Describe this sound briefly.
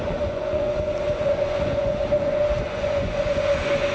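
Airbus A321neo's turbofan engines running at taxi idle as the jet taxis: a steady whine over a low rumble.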